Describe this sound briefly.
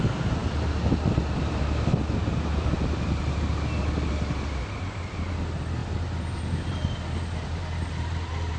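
Motorcycle engine running at low town speed, heard from a camera mounted on the bike, with wind rushing over the microphone.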